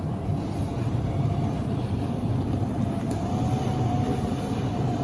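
G-scale model steam locomotive running slowly along the garden railroad track: its electric motor and wheels on the rails make a steady low rumble, with a thin whine that rises a little about halfway through.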